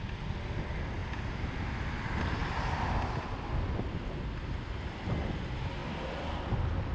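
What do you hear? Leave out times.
Road traffic passing a moving bicycle, with a steady rumble of wind on the microphone. Vehicles swell past several times.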